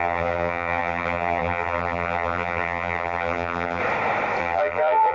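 Steady hiss of band noise from a portable 2 m SSB transceiver's speaker, held within the radio's narrow voice passband. A voice comes through the radio about five seconds in.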